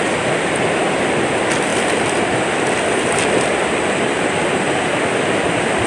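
Steady rush of a shallow river running over rocks, with no distinct splashes.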